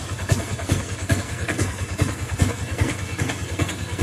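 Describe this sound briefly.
An engine running steadily at idle, with a rapid, even pulse.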